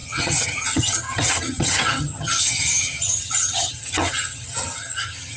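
A dog barking several times in the background.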